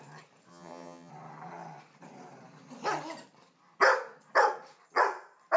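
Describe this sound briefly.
Dogs growling steadily while tugging on a toy.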